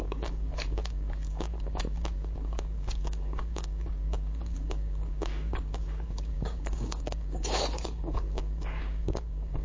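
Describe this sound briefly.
Close-up biting and chewing of a frozen ice cream bar with a crunchy pink coating: a dense run of small crunches and crackles, with a steady low hum underneath.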